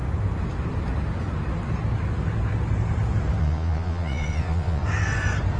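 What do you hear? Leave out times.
A crow calling.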